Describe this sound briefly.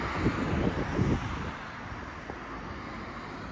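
Road traffic noise.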